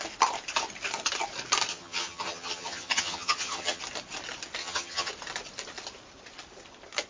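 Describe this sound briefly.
A group of raccoons chewing dry food.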